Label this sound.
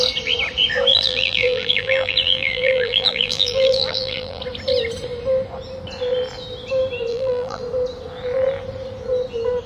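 birds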